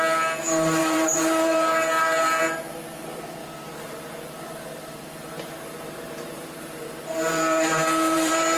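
CNC router spindle and end mill milling a metal plate, a loud steady pitched cutting tone. The tone drops away about three seconds in, leaving a quieter running sound, and comes back near the end as the cutter bites again.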